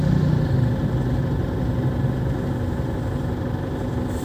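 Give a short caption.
Steady low rumble of a car's engine heard from inside the cabin.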